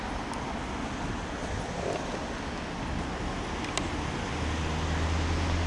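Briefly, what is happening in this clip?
City road traffic.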